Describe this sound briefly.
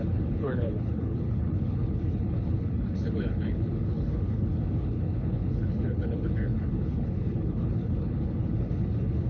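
Steady, loud, low rumble of Airbus A320 cabin noise heard beside the wing: the engines and the airflow over the airframe.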